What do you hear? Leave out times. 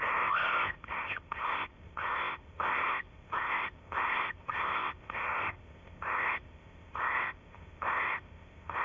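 Barn owls hissing in the nest box.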